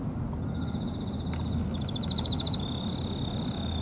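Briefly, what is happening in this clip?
Insects chirping: high, pulsed trills in short runs.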